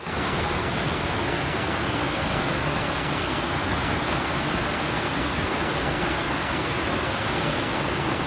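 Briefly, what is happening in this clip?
Whitewater rushing over a wide, low river waterfall.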